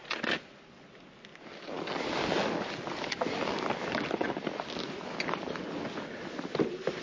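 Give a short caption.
Mountain bike ridden on a rough, gritty road.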